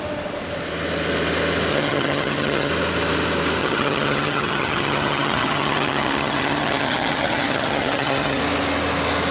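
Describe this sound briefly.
Dewulf RA2060 trailed potato harvester at work, its machinery running with a steady drone that holds a constant hum.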